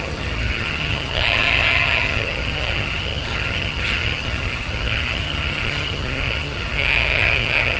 Woody House, 南投縣埔里鎮桃米里 - In the restaurant
Frogs sound, In the restaurant, at the Bed and Breakfast
Nantou County, Taiwan, 2 September